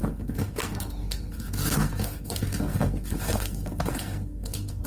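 A taped cardboard box being cut and peeled open by hand: irregular scrapes, taps and rustling of cardboard and packing tape, with one sharper knock about two seconds in.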